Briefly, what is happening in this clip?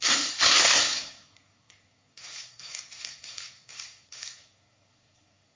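Cordless impact wrench hammering at the generator rotor's through-bolt.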